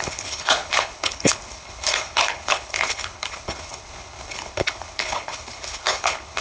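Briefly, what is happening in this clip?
A deck of fortune-telling cards being shuffled by hand: quiet, irregular flicks and slides of card edges against each other, with a few sharper snaps.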